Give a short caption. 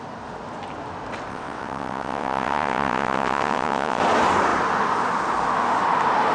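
Road traffic passing close by, one vehicle after another, with tyre and engine noise.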